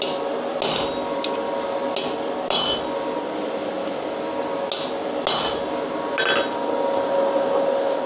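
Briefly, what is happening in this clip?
Hammer striking a steel workpiece that has just been preheated with a welding torch.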